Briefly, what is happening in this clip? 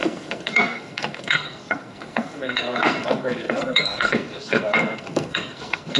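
Ratchet wrench clicking in short irregular runs, with light metallic clinks, as the bolts holding a motor mount to the engine are unscrewed.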